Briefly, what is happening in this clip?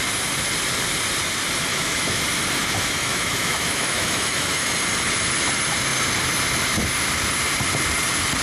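Jet aircraft engine running steadily: a loud, even rushing noise with a thin high whine held on one pitch.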